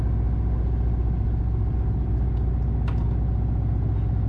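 An engine running steadily on the fishing boat: a deep, even drone with a fast regular pulse. A single sharp click comes about three seconds in.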